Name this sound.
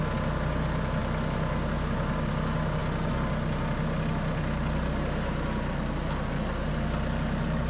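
tractor engine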